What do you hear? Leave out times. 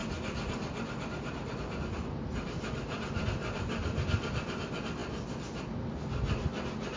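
A 2H graphite pencil shading across drawing paper in long broad back-and-forth strokes, a steady scratchy rubbing that breaks off briefly a few times as the pencil lifts.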